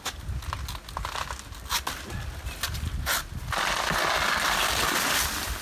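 Banana leaves and the fibrous banana stem tearing and rustling as a long pole tool hooks and pulls at them. There are scattered snaps at first, then a louder, dense crackling tear for the last two seconds or so as the stem gives way.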